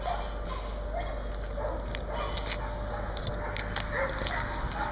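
A dog giving short, high yips and whines again and again, over a steady low rumble, with a few sharp clicks around the middle.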